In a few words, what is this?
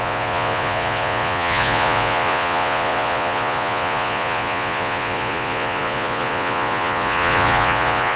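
car engine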